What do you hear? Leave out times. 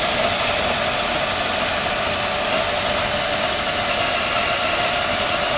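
DeWalt 20V Max cordless band saw cutting through four-inch steel pipe: a steady, fairly faint hiss with a thin high whine from the blade in the steel.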